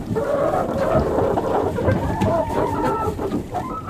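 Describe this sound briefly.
Domestic hens clucking and calling at irregular intervals.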